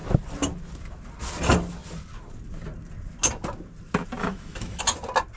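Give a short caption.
Rustling and knocking of people moving about and handling things.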